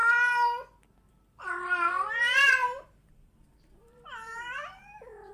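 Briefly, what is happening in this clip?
Cat yowling during mating.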